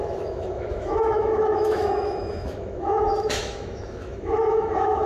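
A dog howling in drawn-out pitched notes, each about a second long, three of them starting a second or two apart.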